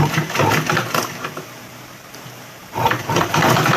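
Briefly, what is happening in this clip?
Domestic sewing machine stitching fabric in two runs of rapid clicking.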